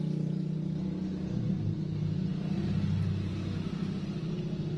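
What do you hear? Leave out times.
An engine running steadily, its pitch shifting a little now and then.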